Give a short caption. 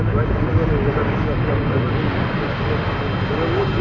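Industrial noise collage.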